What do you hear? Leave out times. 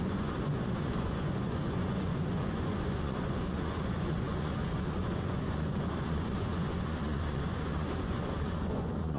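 Interior running noise of a Taiwan Railways EMU700 electric multiple unit at speed: a steady, low rumble of wheels on rail and running gear.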